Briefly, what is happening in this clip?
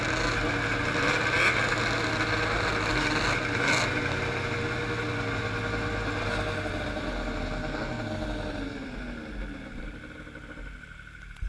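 Snowmobile engines idling together in a staging line, with short louder blips of throttle now and then.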